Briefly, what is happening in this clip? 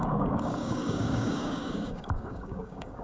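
Diver breathing underwater through a scuba regulator.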